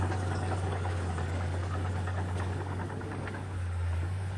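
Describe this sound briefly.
Komatsu D37P bulldozer's diesel engine running steadily.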